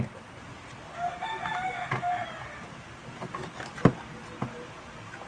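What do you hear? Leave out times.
A screwdriver clatters down onto a workbench.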